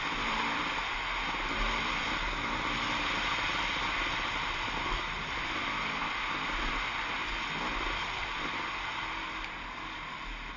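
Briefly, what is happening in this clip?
Kawasaki KX500 two-stroke single-cylinder motocross bike running along a dirt trail, its engine note rising and falling with the throttle, mixed with wind noise and a few sharp knocks.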